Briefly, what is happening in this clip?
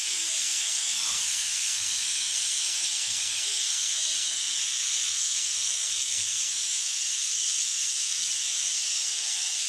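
Prestige Popular aluminium pressure cooker letting off steam: a loud, steady hiss of steam escaping from the lid, with no whistle.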